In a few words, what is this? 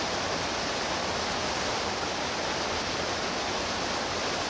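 river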